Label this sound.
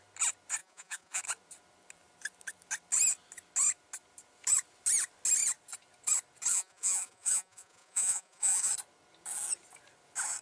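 predator call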